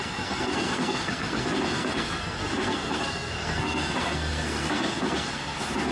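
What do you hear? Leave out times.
Container wagons of a high-speed freight train running past, their wheels clacking in an even rhythm over the rail joints.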